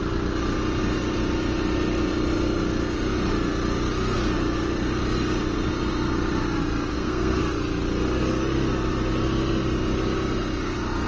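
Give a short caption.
Yamaha Grizzly ATV's single-cylinder four-stroke engine running steadily at trail-riding speed, its pitch rising and falling only slightly.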